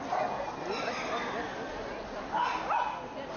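A dog barking twice in quick succession about two and a half seconds in, over the steady chatter of a crowd.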